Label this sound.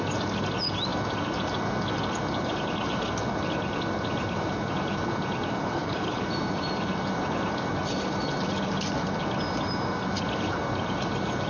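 bird calls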